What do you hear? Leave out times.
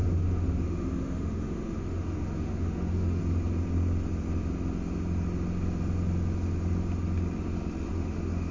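Mustang II light aircraft's piston engine and propeller droning steadily, heard from inside the cockpit through a touch-and-go ground roll and climb-out.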